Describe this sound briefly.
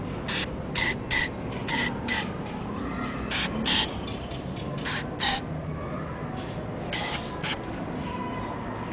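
Aerosol can of multipurpose lubricant sprayed in short bursts, mostly in pairs, into the bore of a disassembled Citroën 3CV brake master cylinder.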